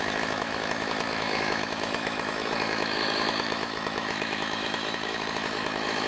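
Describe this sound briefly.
Two-stroke chainsaw running steadily.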